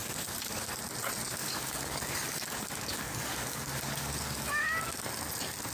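A black cat gives one short, high meow about four and a half seconds in, over a steady low hum, with a few sharp clicks earlier on.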